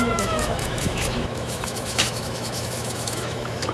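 A toothbrush scrubs leftover adhesive off a phone's midframe in a few faint scratchy strokes. A long, slightly falling pitched cry carries over the first second.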